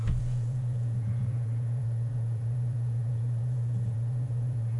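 Steady low electrical hum with a faint hiss, the recording's background noise, with one soft low bump just after the start.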